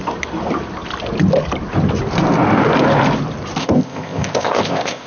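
Water sloshing and splashing against the side of a boat's hull, swelling in the middle, with a few light knocks and clicks.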